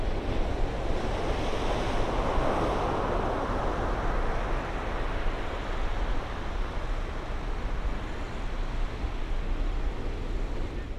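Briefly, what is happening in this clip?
Ocean surf breaking and washing, with wind buffeting the microphone.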